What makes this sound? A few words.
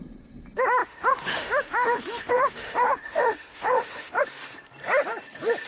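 dog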